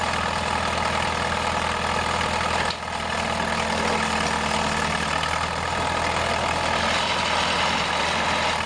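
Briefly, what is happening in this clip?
Diesel engine of an old crawler dozer running steadily as the machine creeps along, its note shifting a few times as engine speed changes.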